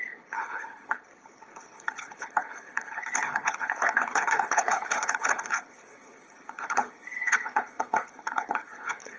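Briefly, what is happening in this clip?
A screwdriver turns and loosens the screws in the hard plastic case back of a Simpson 260 Series 7 multimeter. It makes three long stretches of rapid clicking and scraping, with short pauses and a few squeaks between screws.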